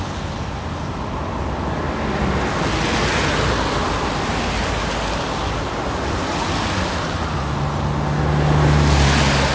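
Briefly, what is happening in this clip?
Road traffic passing one vehicle after another.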